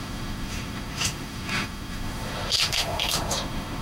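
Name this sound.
eating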